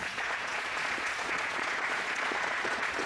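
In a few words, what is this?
applause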